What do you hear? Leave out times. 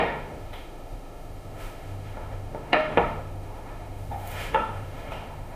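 Flower-arranging handling noise: three brief clusters of sharp clicks and snaps, the first two each a close pair, from floral scissors cutting stems and stems being set into the arrangement.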